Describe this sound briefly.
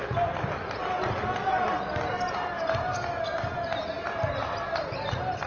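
Arena sound of a basketball game in play: a ball being dribbled on a hardwood court, with repeated short bounces, over indistinct crowd and player voices.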